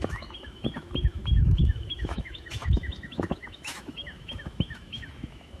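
A bird singing a quick, steady run of short repeated chirps, several a second, over a thin steady high tone. Scattered footsteps crunch through dry grass and leaves.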